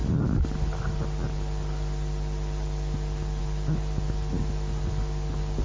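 Steady electrical mains hum from the microphone and sound system, with a brief low bump about half a second in.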